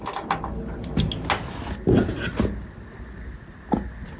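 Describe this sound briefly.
Scattered light clicks and taps of a small screwdriver and PC hardware being handled during a build.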